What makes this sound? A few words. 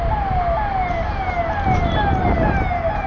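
siren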